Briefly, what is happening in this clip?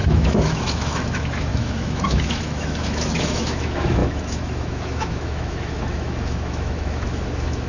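Tap water running into a stainless steel sink over raw pork being rinsed and scraped with a knife, with a few sharp knocks and clatters of meat and tools against the sink. A steady low hum runs underneath.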